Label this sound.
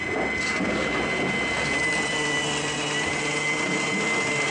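valve motor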